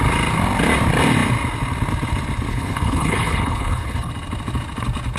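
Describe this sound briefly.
Motocross bike's engine running as it rides along a gravel trail.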